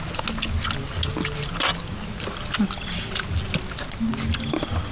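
People chewing and biting small green fruits picked off the stem: a run of sharp crunchy clicks and mouth sounds, one louder crunch about two seconds in.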